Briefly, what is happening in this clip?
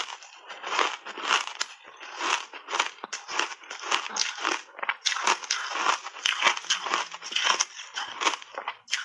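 Close-miked crunching of refrozen block ice coated in matcha powder, bitten off in big chunks and chewed.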